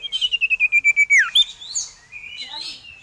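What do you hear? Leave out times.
Common iora calling excitedly: a mix of short whistled chirps and slides.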